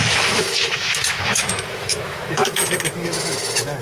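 The echo of a full-bore rifle shot dies away over about a second, followed by a scatter of sharp metallic clicks and clinks of rifle actions and spent brass at the firing line.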